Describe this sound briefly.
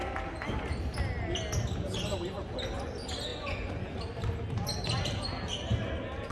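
Basketball bouncing on a hardwood gym floor during live play, with players' and spectators' voices echoing around the gym.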